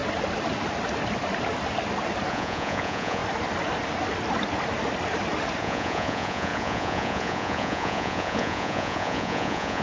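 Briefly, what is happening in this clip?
Shallow rocky stream running steadily, a constant rush of flowing water.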